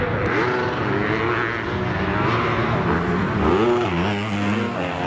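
Several motocross bikes racing on a dirt track, their engines revving, each one's pitch repeatedly rising and falling as they throttle on and off.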